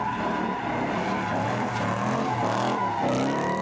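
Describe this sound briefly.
A car doing donuts: continuous tire squeal from the spinning, sliding tires over the engine revving up and down.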